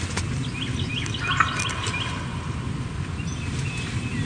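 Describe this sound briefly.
A wild turkey gobbler gobbling.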